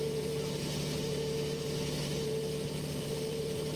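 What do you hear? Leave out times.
Mercedes O405N city bus heard from inside the passenger cabin: its OM447h six-cylinder diesel engine and ZF 5HP-500 automatic gearbox running steadily. A strong steady high tone and a lower hum run throughout.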